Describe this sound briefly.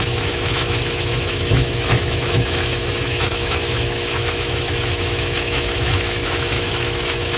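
A plastic zip-top bag of almond flour and crushed crackers being squeezed and kneaded by hand, the plastic crinkling in scattered light crackles, over a steady sizzle of food frying in a pan.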